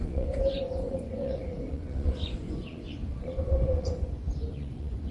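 Small birds chirping in quick, short notes throughout, with a dove cooing low in stretches of about a second, over a low background rumble.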